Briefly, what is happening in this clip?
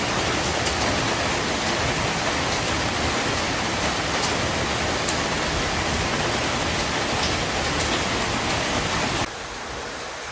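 Steady rain, a dense even hiss with faint scattered drop ticks.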